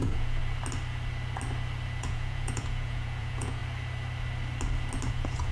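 Scattered light clicks at a computer, irregular and one or two a second, over a steady low hum.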